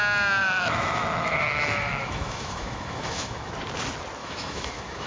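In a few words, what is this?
sheep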